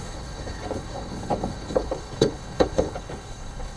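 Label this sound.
gas strut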